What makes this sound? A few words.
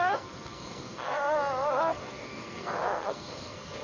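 puppy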